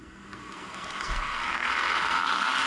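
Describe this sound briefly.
HO scale model train running past on its track.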